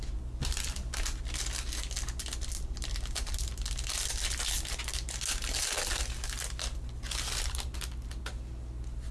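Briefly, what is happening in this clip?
Foil wrapper of a 2020 Topps Star Wars Masterwork trading-card pack being torn open and crinkled.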